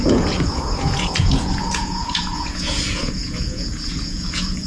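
Crickets trilling in a steady chorus, with a few faint clicks.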